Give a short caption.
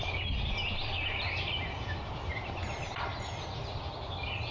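Wild turkey gobbling with songbirds calling.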